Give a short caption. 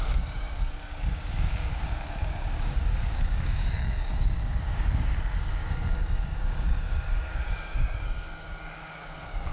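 Large-scale radio-controlled Huey helicopter in flight.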